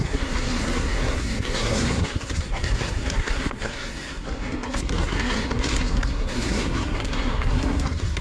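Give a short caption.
NS Bikes Synonym mountain bike descending fast on rocky singletrack: tyres rumbling over dirt and rock, with frequent knocks and rattles from the bike and wind buffeting the camera microphone.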